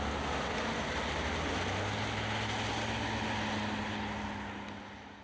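Vehicle engine running with a steady low hum over road noise, fading out to silence about four and a half seconds in.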